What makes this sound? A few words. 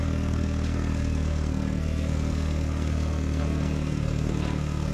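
locomotive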